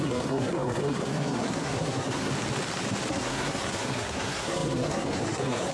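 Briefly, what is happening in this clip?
Thunderstorm: steady heavy rain on water.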